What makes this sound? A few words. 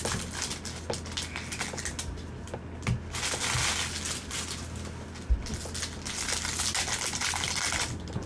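foil wrapper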